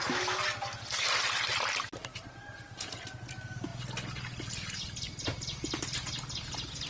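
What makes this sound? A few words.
water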